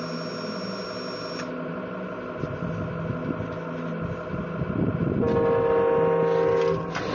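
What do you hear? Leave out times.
RC Iveco Trakker truck's sound module playing a simulated diesel engine running.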